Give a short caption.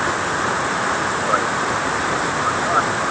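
Steady, even background hiss.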